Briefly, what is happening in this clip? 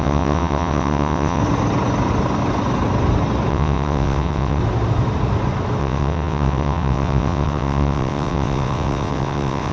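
Scania R450 Euro 6 tractor unit's 13-litre six-cylinder diesel idling steadily.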